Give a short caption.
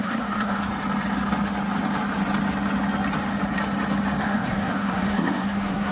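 Braun countertop blender's motor running at speed, blending cucumber, celery, lemon and water into juice.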